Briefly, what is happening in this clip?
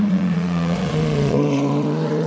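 Porsche 911 GT3 (992) 4.0-litre flat-six with a GMG WC-Evo aftermarket exhaust driving past, loud.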